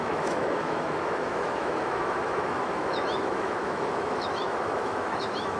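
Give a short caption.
Steady urban background noise, with four short, high, faint small-songbird chirps spread through it, each a quick double note.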